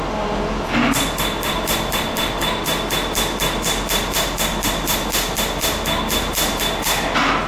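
Tattoo-removal laser firing pulses, a fast even train of sharp snapping clicks at about six a second with a steady high beep from the machine while it fires. It starts about half a second in and stops near the end.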